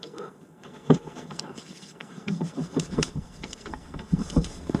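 Floor pump with a charge tank (tubeless inflator) being worked by hand: a run of short clicks, knocks and pump strokes that grows busier about halfway through. The tank is being charged to blast-seat a loose tubeless tyre bead.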